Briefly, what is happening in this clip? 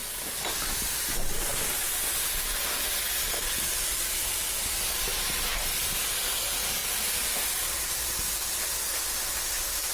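Asparagus and mushrooms sizzling in oil in a pot, a steady hiss of frying. A few sharp clicks and knocks cut through it.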